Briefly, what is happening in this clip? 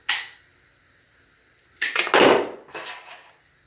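White plastic armor pieces being handled.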